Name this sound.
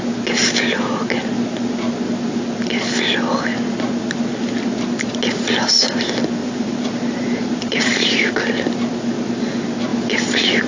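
whispering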